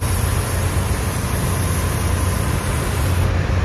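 Steady low hum with an even hiss, the kind of background noise left by machinery or the room. A faint high hiss drops out near the end.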